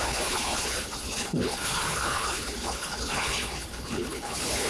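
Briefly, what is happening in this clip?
Ground beef sizzling and bubbling in a frying pan while a plastic slotted spatula stirs it.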